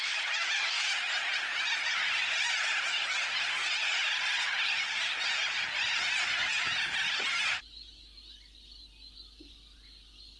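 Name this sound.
animal chorus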